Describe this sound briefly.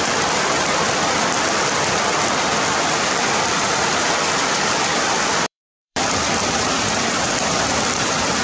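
Heavy rain falling steadily on forest leaves and branches, a dense even hiss.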